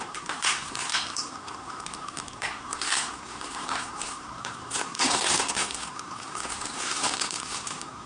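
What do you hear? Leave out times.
Plastic shrink wrap being picked at and torn off a Blu-ray case: scattered sharp crackles and snaps.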